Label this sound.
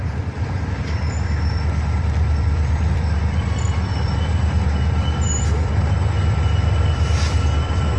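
diesel locomotive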